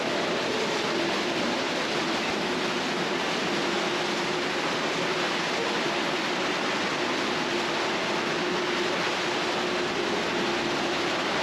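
Steady, even rushing noise with a faint low hum that comes and goes.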